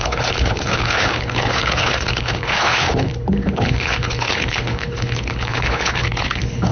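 Crinkling of the shiny wrappers of Topps trading-card packs as they are slid out of their cardboard box and handled, with rustling and scraping of the box's cardboard. The crackling is irregular and densest about two and a half seconds in.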